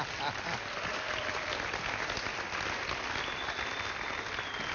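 Congregation applauding steadily, a dense patter of many hands clapping.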